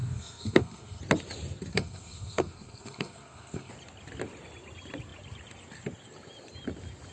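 Footsteps knocking on the loose wooden planks of a footbridge, a steady walking pace of about one and a half steps a second, the loudest about half a second in and softer toward the end.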